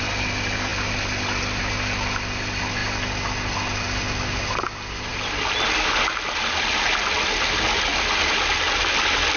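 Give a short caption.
Water gushing and splashing into the tubs of a koi pond's multi-tank filter, over a steady electric hum from the pond filtration pumps.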